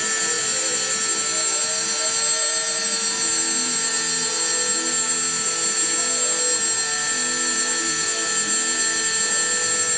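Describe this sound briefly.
Handheld high-speed rotary tool running steadily with a high whine, its abrasive stone grinding against the motorcycle clutch basket's fingers. It is polishing off slight wear where the fiber plates ride, so the plates slide freely and don't catch.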